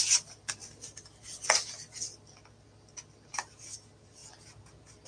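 Small pieces of cardstock being handled on a craft table: a short paper rustle at the start, then a few light taps and clicks of card set down and picked up.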